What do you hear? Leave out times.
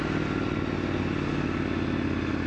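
Triumph Scrambler 1200 XC's 1200 cc parallel-twin engine running on the move, its note rising and falling several times with the throttle.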